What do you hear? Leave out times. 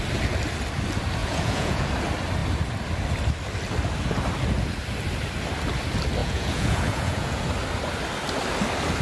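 Sea waves washing in, with wind buffeting the microphone as a steady low rumble.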